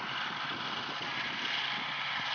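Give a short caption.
Zetor 9641 tractor's diesel engine running steadily under load while its Vicon mower cuts hay.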